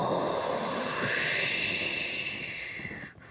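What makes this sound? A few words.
vocal imitation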